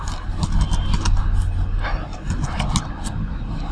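Computer keyboard typing: irregular, quick key clicks as commands are entered, over a steady low rumble.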